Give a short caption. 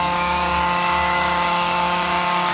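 Electric can opener motor whirring steadily at full speed as it cuts around a can.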